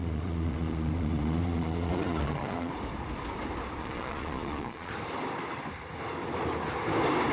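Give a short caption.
A passenger train approaching and passing close by at speed.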